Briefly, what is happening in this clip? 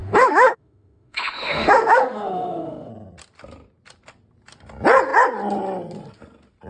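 Poodle-cross dog barking in three bursts of two quick barks each.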